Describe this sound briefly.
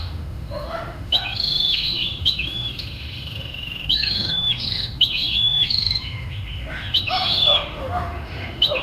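Caged female flowerpecker calling hard: short high chirps in quick runs of two to four, repeated over and over with brief pauses, with fainter lower chirps beneath.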